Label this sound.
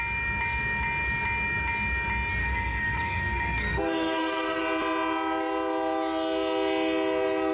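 train horn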